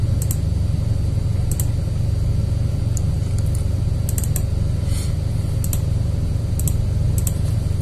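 Light clicks of a computer mouse and keyboard keys, scattered about once a second, over a steady low hum.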